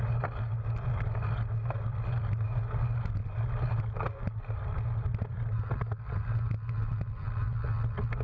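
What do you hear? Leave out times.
Ride noise from a cyclocross bike with the camera on its handlebars: steady wind rush and tyre rumble, with frequent sharp clicks and rattles from the bike jolting over dirt and grass.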